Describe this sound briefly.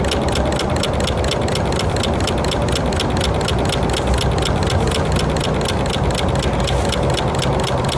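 Home-built Stirling engine running steadily on stored heat with no sunlight on it, its mechanism clicking in a fast, even rhythm.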